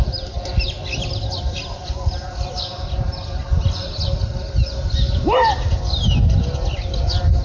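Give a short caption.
Small birds chirping on and off.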